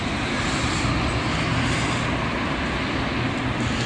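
Steady low drone of downtown street traffic: vehicle engines running with a constant low hum.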